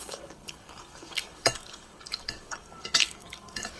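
Two people eating instant noodles with forks at close range: wet chewing and mouth noises, broken by scattered sharp clicks, the loudest just under halfway through and again about three seconds in.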